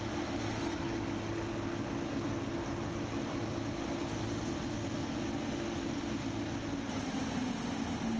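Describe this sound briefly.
Claas Lexion combine harvester's diesel engine running loud and steady close by.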